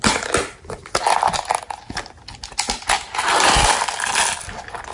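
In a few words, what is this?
plastic packaging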